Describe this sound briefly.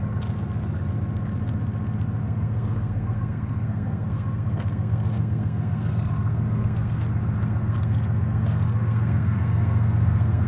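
Distant lead locomotives of a BNSF freight, an ES44DC leading with ES44-series units trailing, running on their GE GEVO V12 diesels as they approach. It is a steady low engine hum that grows slowly louder.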